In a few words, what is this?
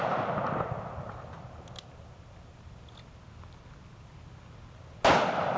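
revolver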